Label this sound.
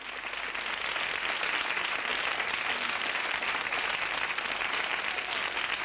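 applause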